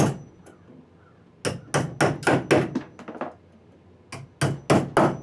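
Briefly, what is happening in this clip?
Hammer blows fastening a metal electrical box to a wooden rafter, in quick bursts of several strikes with short pauses between them.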